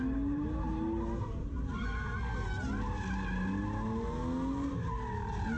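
A drift car's engine revving, its pitch rising and falling several times, with tyres squealing as the car slides.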